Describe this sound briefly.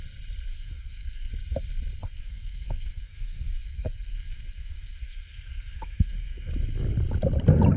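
Underwater sound around a diver.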